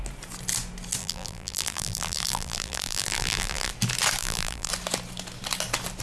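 Foil wrapper of an Upper Deck Extended Series hockey card pack torn open and crinkled as the cards are slid out, loudest in the middle. A few light clicks of the packs being handled come first.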